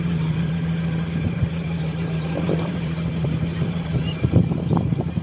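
A river ferry's engine running with a steady low hum, joined by a few faint knocks in the second half.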